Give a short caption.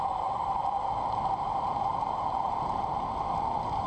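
Steady rushing wind and road noise on a bike-mounted camera as a road bike coasts downhill at about 45 to 55 km/h.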